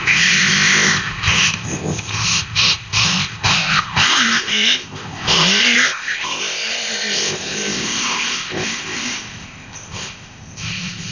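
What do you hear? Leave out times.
Two-stroke petrol engine of a large-scale RC buggy revving hard and backing off again and again as it is driven.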